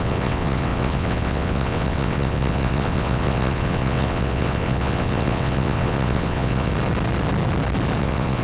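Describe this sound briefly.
Helicopter cabin noise in flight: engines and rotor running steadily with a constant whine.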